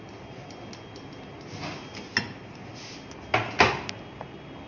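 Wooden spatula scraping pav bhaji onto a ceramic plate, with light knocks of spatula and plate against the dishes: a soft scrape, a sharp click, then two louder knocks about three and a half seconds in.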